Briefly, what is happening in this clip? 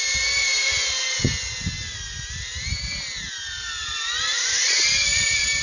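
Small FPV quadcopter drone in flight.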